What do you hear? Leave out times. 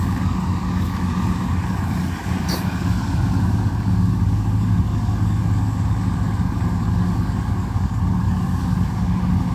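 Kubota DC-95 combine harvester's diesel engine running steadily as it cuts rice.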